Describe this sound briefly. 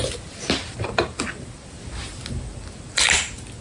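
Slime being squeezed, stretched and folded by hand, giving irregular wet clicks, pops and crackles.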